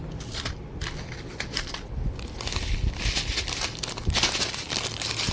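Clear plastic zip bag crinkling and paper silica gel sachets rustling as they are handled and tipped out, in irregular crackles that get busier about halfway through.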